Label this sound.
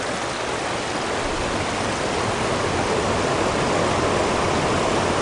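stream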